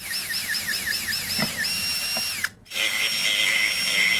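Electric drill boring through a plastic battery-pack housing. The motor whine wavers rapidly up and down at first, then holds steady, cuts out briefly a little past halfway, and starts again, running steady.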